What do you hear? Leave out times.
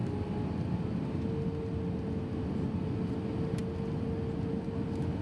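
Airbus A320 cabin noise heard from a seat over the wing on approach: a steady rush of airflow with the jet engines' droning hum.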